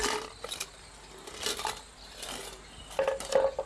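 Piggy bank shaken upside down, with small objects rattling inside and a few clicks and knocks as gum nuts, a button and a bottle top drop out onto the floor. The loudest knocks come about three to three and a half seconds in.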